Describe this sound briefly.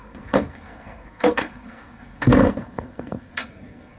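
A handful of short knocks and bumps at uneven intervals.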